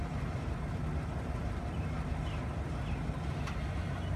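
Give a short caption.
A vehicle engine idling: a steady, even low rumble that holds the same pitch throughout.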